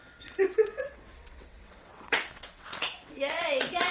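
Young children's voices: short high vocal sounds early on, three quick sharp smacks about halfway through, then a toddler's high, wavering voice near the end.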